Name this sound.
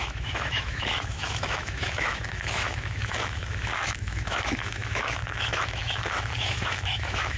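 footsteps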